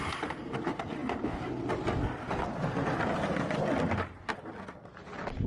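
Skateboard wheels rolling over a concrete sidewalk, a steady rumble with frequent sharp clicks, fading after about four seconds, with one sharp click about half a second later.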